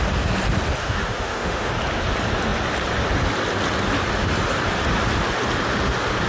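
Low surf breaking and washing up a sandy beach, a steady wash of water, with wind buffeting the phone's microphone as a gusty low rumble.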